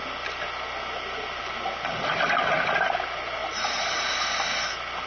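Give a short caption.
Scuba regulator breathing underwater.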